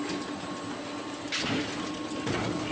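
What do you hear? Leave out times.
Automatic fly ash brick making machine cycling.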